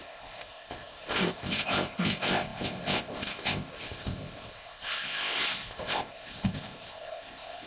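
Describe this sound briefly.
Long, thin wooden rolling pin rolling and knocking against a round wooden board as flatbread dough is rolled out.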